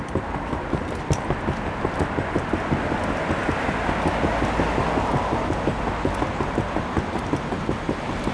World Games Blvd. - Hand luggage
Hand luggage, Street at night, Sony ECM-MS907, Sony Hi-MD MZ-RH1